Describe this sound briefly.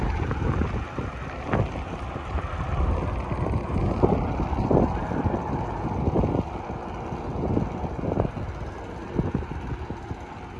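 Wind noise on the microphone while a Gary Fisher mountain bike is ridden along a paved street, over a steady rumble of tyres and road.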